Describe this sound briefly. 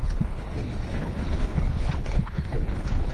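Wind buffeting a helmet-mounted action camera's microphone as a mountain bike descends a dirt trail at speed.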